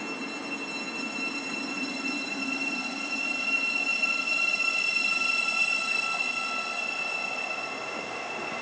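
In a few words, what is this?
electric train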